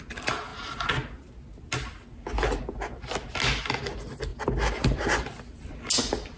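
A plastic USB power adapter and its charging cable being handled: scattered light clicks and rustles, with two sharper clicks, one a little under halfway through and one near the end.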